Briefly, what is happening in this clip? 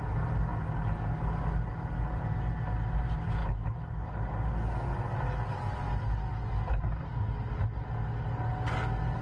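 Steady low rumble of a vehicle driving, heard from inside the vehicle.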